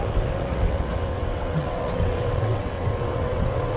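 Steady background noise: a low, uneven rumble under a faint continuous hum, with no distinct event.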